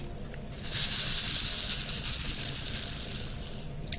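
Crystal diamond-painting drills spilling from a bag into a plastic drill tray and rattling in it: a steady, high, hiss-like rattle that starts about a second in and stops just before the end.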